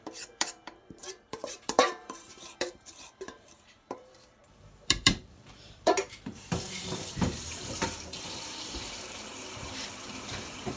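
A spatula scraping and tapping the inside of a stainless steel mixing bowl, several quick strokes a second with the bowl ringing, as batter is cleared out. A few louder clanks follow about five seconds in, then a steady rush of water like a running tap fills the rest.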